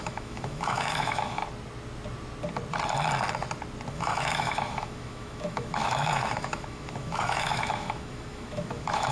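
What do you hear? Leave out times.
Rotary selector switch of a Keysight U1231A multimeter being turned back and forth by a cycling rig.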